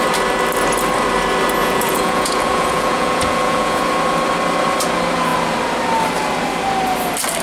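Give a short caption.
A twist drill cutting a tap-drill hole in a steel block, the machine's motor whining steadily with scattered ticks from the chips.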